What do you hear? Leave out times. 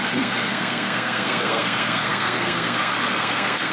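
Steady background hum with an even hiss, broken by a few faint clicks.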